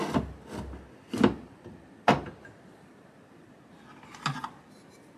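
The plastic drip tray of a DeLonghi ECAM coffee machine, with its stainless grille, sliding into the machine: a short scraping slide, then two sharp knocks about a second apart, and a brief clatter of clicks near the end.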